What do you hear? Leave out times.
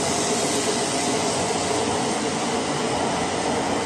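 E2 series Shinkansen train pulling out of the platform and picking up speed: a steady, loud rush of wheels and running noise as the cars pass.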